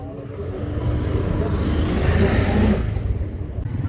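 A motor vehicle driving past close by, growing louder for about two and a half seconds and then fading away.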